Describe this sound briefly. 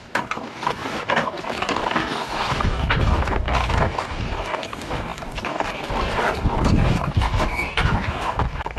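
Small wooden blocks clattering against each other and a plastic tub as they are tipped and stirred in liquid dye with a perforated scoop, with scraping and wet sloshing.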